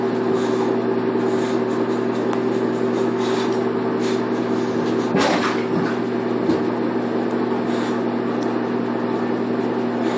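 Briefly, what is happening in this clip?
Steady electric motor hum, like a bathroom fan or tub motor.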